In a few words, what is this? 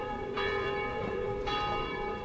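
bell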